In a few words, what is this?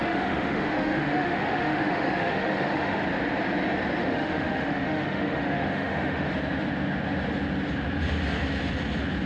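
metro train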